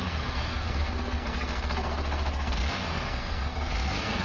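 Hero XPulse 200's 200cc oil-cooled single-cylinder engine running steadily, its exhaust giving a rapid, even low throb.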